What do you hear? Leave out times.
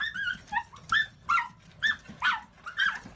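Road noise inside a car.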